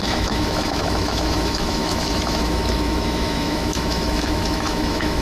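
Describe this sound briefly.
Plastic tub of slime being handled on a table: soft scattered taps and rubbing.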